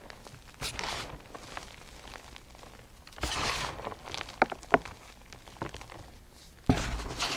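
Hands crushing and squeezing crumbled BSN gym chalk in a plastic bin: soft, dusty crunches in several bursts, with two sharp cracks about five seconds in.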